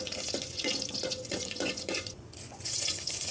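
Hot ghee tempering in an aluminium pot. A run of small sharp pops, about three a second, rings briefly off the pot. About three seconds in, a loud steady sizzle starts as curry leaves hit the hot ghee.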